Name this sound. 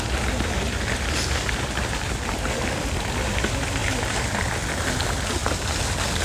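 wind and fountain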